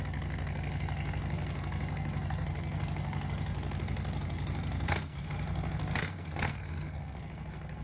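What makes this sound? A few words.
motorcycle engine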